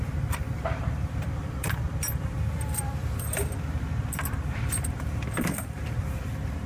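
Light metallic clinks and taps from metal objects being handled, scattered irregularly, with one louder knock about five and a half seconds in, over a steady low hum.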